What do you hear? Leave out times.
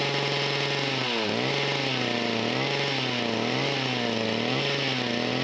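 111cc chainsaw power head driving a portable winch, running under load as it drags a log.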